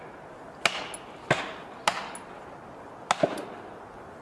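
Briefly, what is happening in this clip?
An axe's poll hammering plastic felling wedges into the back cut of a large tree, to lift and tip the tree for felling. About eleven sharp strikes at an uneven pace, some in quick pairs.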